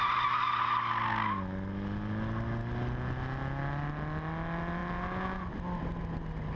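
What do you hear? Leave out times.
A race-prepared hatchback's engine heard from onboard, revving up and dropping back again and again through the laps.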